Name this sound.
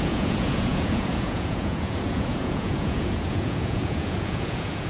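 wind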